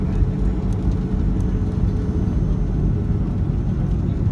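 Steady low rumble of a jet airliner's engines and wheels, heard from inside the cabin as it rolls down the runway after landing. A low steady hum comes in near the end.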